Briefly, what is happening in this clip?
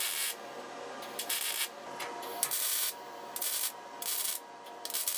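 MIG welder laying short tack welds on steel sheet.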